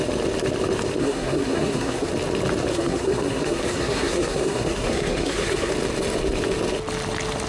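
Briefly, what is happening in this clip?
Thick, creamy chicken stew bubbling steadily at a simmer in a wide pan on the stove.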